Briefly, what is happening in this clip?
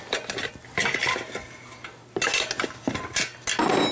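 Steel tire spoons clinking and scraping against a dirt bike's spoked rear rim as the tire bead is levered off in small bites.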